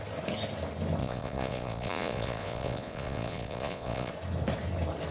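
Pork in sauce simmering and bubbling in an electric cooking pot while a spatula stirs it, with small clicks and scrapes against the pot and one sharper knock about two seconds in.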